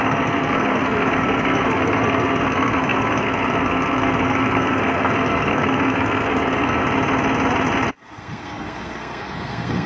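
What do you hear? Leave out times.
Massey Ferguson diesel tractor engine idling steadily.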